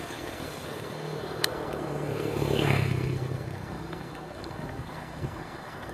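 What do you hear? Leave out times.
A motorcycle approaches and passes close by.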